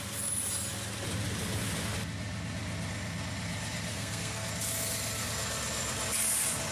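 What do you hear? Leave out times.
Diesel freight locomotives passing at close range, their engines running with a deep, steady rumble.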